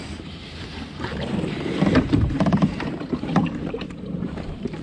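Kayak on the water: water washing against the hull with the wind, and a few knocks and rattles of gear aboard, louder from about two seconds in.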